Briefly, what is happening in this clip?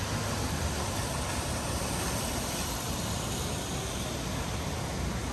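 Steady city traffic noise: an even rumble and hiss with no single vehicle standing out.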